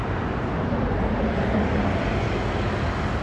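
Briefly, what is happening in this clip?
A motor vehicle passing close by.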